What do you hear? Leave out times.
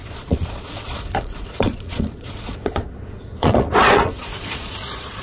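Kitchen food-handling sounds: plastic wrap and containers rustling and utensils clicking against dishes.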